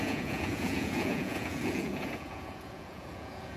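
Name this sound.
train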